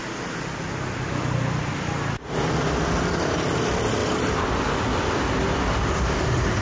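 Steady road traffic noise, a low rumble of passing vehicles. It drops out briefly about two seconds in, then comes back slightly louder.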